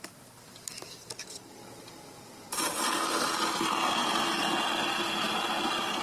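A few faint clicks, then from a little under three seconds in, a 1926/27 HMV Model 101 portable gramophone running: steady hiss and mechanical noise from the spring-wound motor and the needle on the 78 rpm shellac record, with one sharp click about a second after it starts.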